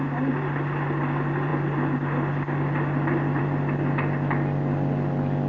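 Steady low electrical mains hum, as from a public-address or recording chain, over an even faint background hiss.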